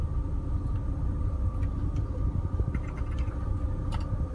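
Proton Waja 1.6 idling, heard from inside the cabin: a steady low rumble with a faint constant higher hum over it and a few light clicks.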